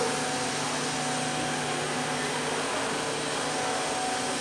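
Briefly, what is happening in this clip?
Multi-spindle CNC mortising machine, a Zhanfei MSK3725X2, running over wood: a steady motor hum and whine at several pitches that shift as its spindles start and stop, with a few light clicks.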